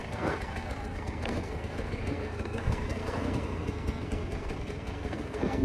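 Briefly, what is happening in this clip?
GasGas enduro dirt bike engine running at a steady idle while the bike lies on its side and is pulled upright, with scattered knocks and clatter from the handling.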